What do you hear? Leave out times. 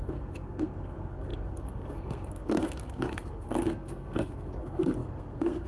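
Dry lumps of chalk bitten and chewed close to the microphone: sharp cracking snaps as pieces break off.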